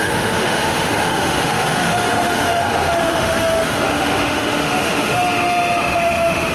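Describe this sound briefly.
JR East Joban Line electric commuter train running past.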